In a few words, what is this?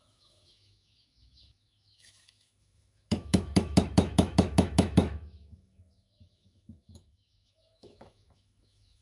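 metal tapping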